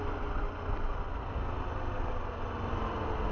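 Honda XRE 300 motorcycle running at a steady riding speed: a constant engine drone mixed with heavy wind and road rush on the bike-mounted microphone.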